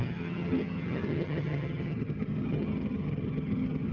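Two-stroke KTM dirt bikes (a 300 EXC, a 250 SX and a 250 EXC) running and revving. Several quick throttle blips rise and fall back in pitch in the first couple of seconds, then the engines settle into a rougher, steadier run.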